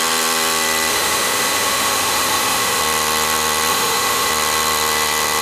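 Makita 40V XGT cordless rotary hammer drilling a 14 mm hole into concrete with an SDS-plus bit, running steadily at full power without a break. The bit sinks in quickly without bogging down under load.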